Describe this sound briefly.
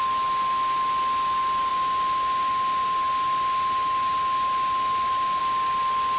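Emergency Alert System attention signal.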